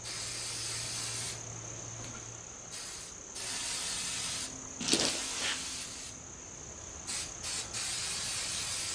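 Aerosol spray-paint can hissing in a series of short bursts, each about half a second to a second and a half long, with gaps between them. There is one short knock about halfway through.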